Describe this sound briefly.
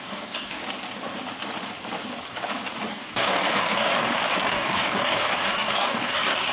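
A metal scraper shaves frozen ice cream off a rotating chilled drum, making a continuous dense crackling rasp.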